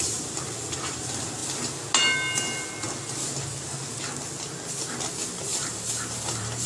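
A spoon stirring and scraping a thick, pasty sugar, gram-flour and coconut mixture around an aluminium kadai, in short irregular scrapes. About two seconds in, a single metallic clink rings for about a second.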